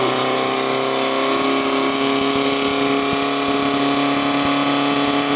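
Portable fire pump engine held at high, steady revs, pumping water through the attack hoses to the nozzles.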